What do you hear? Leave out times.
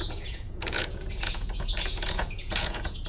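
Ratchet socket wrench clicking and knocking in irregular bursts as motorcycle pannier-rack bolts are tightened, with birds chirping steadily in the background.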